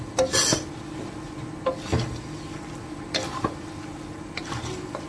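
Two wooden spatulas tossing and stirring noodles in a wok, giving several short scrapes and clacks at uneven intervals over a steady low hum.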